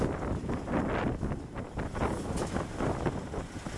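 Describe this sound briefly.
Wind buffeting the microphone in gusts.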